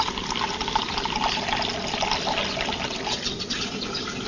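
A thin stream of liquor pouring from a wooden spout into an earthenware jar, splashing steadily. It thins out about three seconds in.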